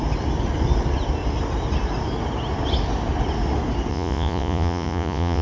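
Rural outdoor ambience: insects buzzing steadily with a few short bird chirps, over a low steady rumble.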